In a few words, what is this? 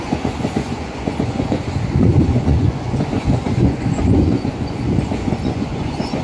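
passenger train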